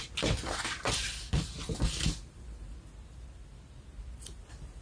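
Paper sticker sheet being handled during paint-by-sticker work: a run of short crackles and rustles in the first two seconds or so, then near silence with one faint click near the end.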